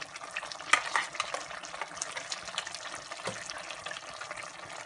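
A wooden spoon stirring thick tomato gravy in a steel pan, with the soft sizzle of the simmering gravy and a few light knocks of the spoon against the pan, about half a second in and again midway.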